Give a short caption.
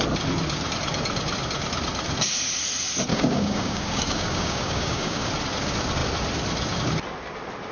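Steady machinery noise.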